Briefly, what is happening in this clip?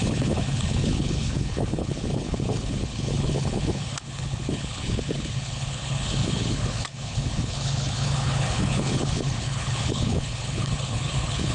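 John Deere tractor engine running steadily with a low, fast pulsing beat.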